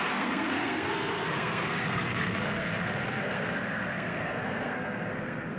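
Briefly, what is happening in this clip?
Aircraft flying close past.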